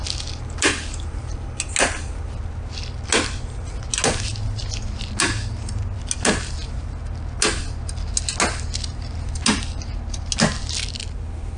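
Front-panel circuit breakers on a stack of EG4 LifePower4 LiFePO4 rack batteries being flipped, about ten sharp clicks roughly a second apart. Each battery is being power-cycled so that its new dip-switch address takes effect.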